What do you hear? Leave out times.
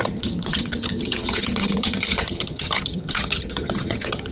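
Foil wrapper of a Pokémon TCG booster pack being torn open and crinkled: a dense run of small sharp crackles.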